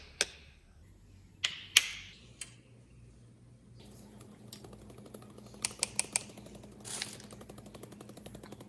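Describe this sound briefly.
Stainless steel mesh sieve being tapped and shaken to sift flour into a glass bowl.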